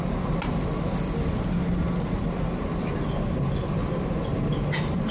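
Parathas being laid and handled on a large flat griddle (tawa): a sharp tap a little over half a second in, followed by a short hiss, and another tap near the end, over a steady background hum.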